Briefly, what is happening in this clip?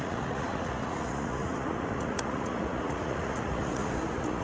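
Airbus A220-300's Pratt & Whitney PW1500G geared turbofan engines running steadily at taxi power as the airliner rolls slowly along the runway, heard as an even, unchanging noise.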